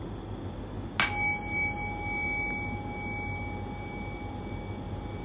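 A meditation bell struck once about a second in, its clear ringing tones fading slowly over several seconds, sounding the start of the meditation. A faint steady hiss lies underneath.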